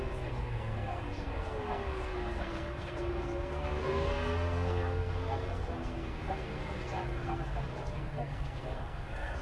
Towcester, UK - british motorcycle grand prix 2022 ... moto grand prix ...
british motorcycle grand prix 2022 ... moto grand prix first practice ... dpa 4060s on t bar on tripod to zoom f6 ...